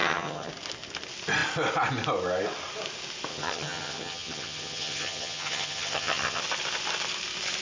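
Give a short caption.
A raw block of ground beef sizzling in hot oil in a pan.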